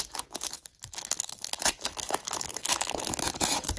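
Foil wrapper of a Panini Prizm trading-card pack being torn open and crinkled by hand: a dense run of crackling, with a brief pause about a second in.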